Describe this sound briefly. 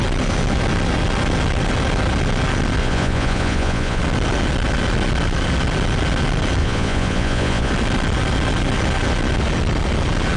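Tesla-built electric motor and reduction gearbox of a 2012 Toyota RAV4 EV under load at about 65 mph, heard from under the hood. A steady whine in several faint tones sits over a loud rush of road and driving noise. The noise comes from the motor assembly, which the owner says apparently has a gearbox and drivetrain problem.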